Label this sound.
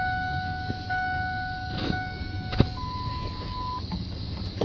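warning chime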